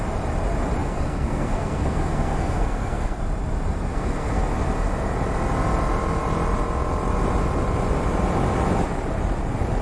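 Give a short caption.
TVS Apache RR 310 motorcycle riding at highway speed: steady wind rush on the microphone with the single-cylinder engine running underneath.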